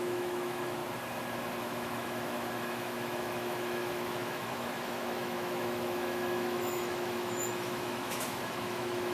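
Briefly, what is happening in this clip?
Log-milling machinery running steadily.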